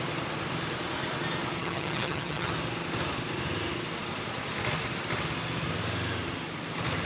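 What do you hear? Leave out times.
A motor vehicle's engine running steadily under road and traffic noise.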